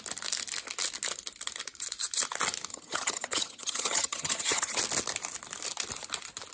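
Foil wrapper of a football trading-card pack crinkling and crackling in the hands as it is pinched at the crimped seal and torn open.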